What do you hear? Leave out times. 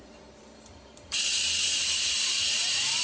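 Jäger high-speed motor spindle starting up: a low hum.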